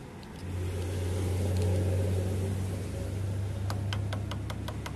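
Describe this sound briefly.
Motorcycle engine running.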